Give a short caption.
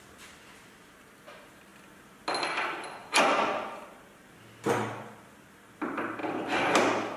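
Machined metal die holder body slid back and forth over its close-fitting shaft by hand.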